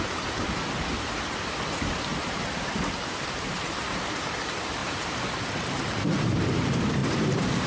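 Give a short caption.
Steady rain with two rolls of thunder.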